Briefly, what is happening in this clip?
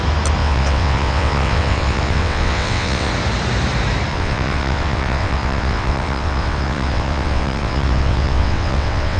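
Steady hum of road traffic, cars passing, with a heavy low rumble.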